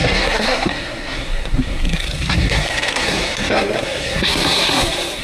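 Mountain bike clicking and rattling on a dirt trail: irregular ticks and knocks from the drivetrain and frame over a low rumble.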